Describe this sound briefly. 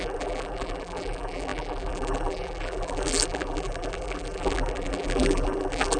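A 4x4 driving over a rocky gravel trail, heard from inside the cab: a steady low engine rumble and tyre noise, with scattered small clicks and rattles.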